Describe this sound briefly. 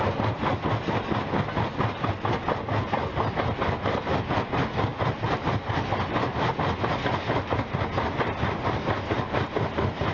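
Primary jaw crusher running, breaking large blocks of stone between its jaws: a loud, steady mechanical din with a rapid, even pulsing.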